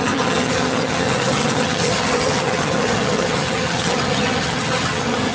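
Honeybees buzzing steadily around a busy hive entrance: a faint, even hum of many bees.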